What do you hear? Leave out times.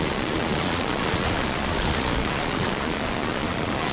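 Recorded ocean surf, a steady wash of waves, played as the sound installation's ocean audio track.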